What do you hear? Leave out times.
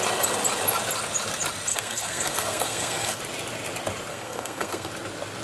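OO-scale model trains running on the layout track: small electric motors whirring with a rapid fine ticking from wheels and mechanism. The sound rises and falls as the trains pass.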